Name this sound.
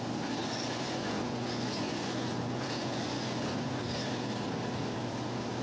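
dough roller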